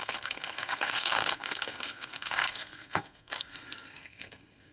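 Foil wrapper of a Magic: The Gathering set booster pack crinkling as it is torn open by hand, for about the first three seconds, followed by a few soft clicks.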